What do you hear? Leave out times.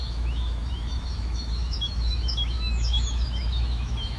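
Outdoor chorus of songbirds: many short chirps and trills overlapping without a break, over a steady low rumble.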